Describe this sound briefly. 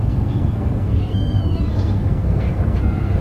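Outdoor shoreline ambience.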